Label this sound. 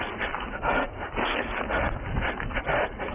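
footsteps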